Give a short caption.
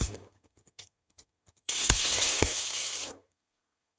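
Electric arc welding crackling in two short bursts.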